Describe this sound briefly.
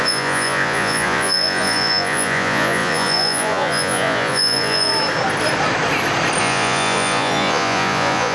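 Military Humvees and a military cargo truck driving slowly past in a parade, engines running steadily, over the continuous chatter of a sidewalk crowd.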